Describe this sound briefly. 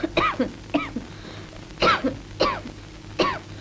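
A woman coughing hard in repeated fits, several short coughs in each fit, one fit after another: the cough of her feverish illness.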